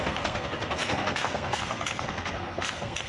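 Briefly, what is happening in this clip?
Heavy, irregular gunfire from rifles fired in a street: about a dozen sharp shots at uneven intervals with a steady crackle between them.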